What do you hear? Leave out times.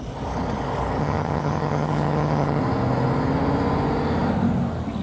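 Heavy diesel truck engine running, the sound of a concrete mixer truck, with slow rises and falls in pitch and two brief dips in level.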